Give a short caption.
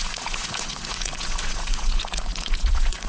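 Wood campfire crackling and popping with sharp snaps.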